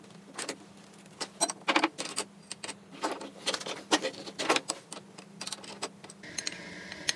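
Steel pieces clinking and tapping against a steel bench vise as a blade and a square tube are handled and set in the jaws: scattered light metallic clicks and knocks, over a faint steady low hum.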